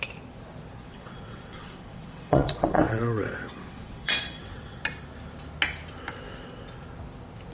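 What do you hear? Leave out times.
A metal spoon and fork clinking and scraping against a glass jar and a plate while eating: scattered sharp clinks, about a dozen, at uneven intervals.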